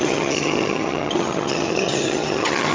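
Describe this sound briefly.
Badminton rally: several sharp racket strikes on the shuttlecock, with short squeaks of shoes on the court and a steady murmur in a large hall.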